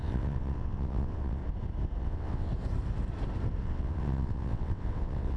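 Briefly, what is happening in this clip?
Steady wind rush and road noise on a helmet-mounted camera riding a Honda Navi at speed, with surrounding traffic mixed in.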